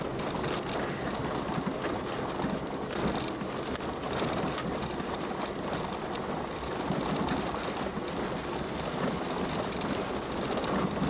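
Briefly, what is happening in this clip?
Four-wheel-drive vehicle driving over a rutted, stony, muddy track, heard from inside the cab: the engine running under a steady din of tyre noise, with repeated knocks and rattles from the body and suspension jolting over the rough ground.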